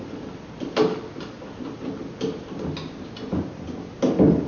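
Irregular small clicks and knocks of hands turning a 10-32 bolt finger tight through an ArmourDillo cam protector's top plate and lower body on a bow limb, with two louder knocks, about a second in and near the end.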